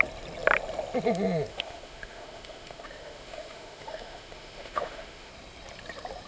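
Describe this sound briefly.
Muffled underwater sound heard through a submerged camera.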